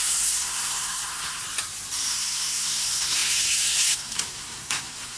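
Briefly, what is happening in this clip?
Automated power-plug assembly line machinery running, with repeated long hissing bursts and scattered sharp clicks and clacks over a steady machine hum.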